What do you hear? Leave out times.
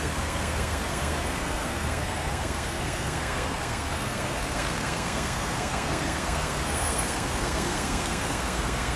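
Steady roar of dense city road traffic, an even hiss of noise with no single vehicle standing out.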